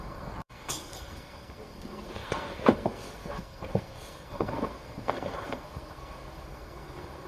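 A moulded rubber boot liner being pulled out of a Nissan Qashqai's boot: a run of irregular knocks, slaps and rustles as it is handled, the loudest knock about three seconds in.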